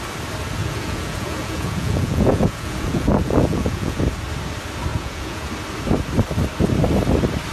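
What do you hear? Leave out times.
Land train running along a path, heard from its open rear carriage: a steady rumble.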